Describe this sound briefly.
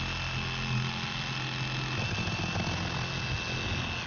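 Cordless reciprocating saw running at full speed with a steady high whine, its blade cutting through the roofing around a flat-roof drain.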